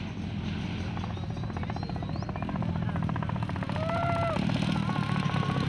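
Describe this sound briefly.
Off-road racing motorcycle engines, heard across several edited shots.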